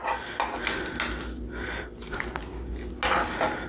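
Racks of baby back ribs being pushed and fitted into an Instant Pot's inner pot: meat and bone rubbing and knocking against the pot, with scattered light clicks.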